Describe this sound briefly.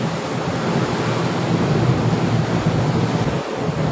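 Sea surf breaking and washing against a rocky shore: a continuous rush of water.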